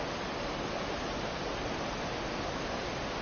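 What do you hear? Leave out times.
A steady, even rushing noise with no birdsong or other distinct events in it.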